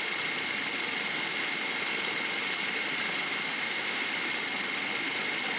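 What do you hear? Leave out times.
Electric food processor running steadily, its blade churning a bowlful of threshed rice grains to mill them. A steady high whine rides over the whirring.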